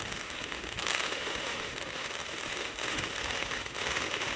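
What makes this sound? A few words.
fireworks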